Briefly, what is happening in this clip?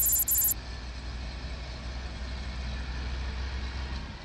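Tractor engine running with a low rumble as it drives through shallow floodwater, ending in a loud rushing splash as its wheels pass close by in the water.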